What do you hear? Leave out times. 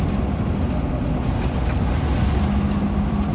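Running noise of a 2020 Isuzu Erga city bus under way, heard from inside: the diesel engine and drivetrain rumble steadily over road noise.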